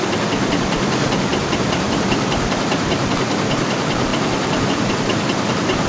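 Homemade tin-can Stirling engine running on a meths burner, its flywheel turning at an easy pace with a light, regular ticking from the mechanism.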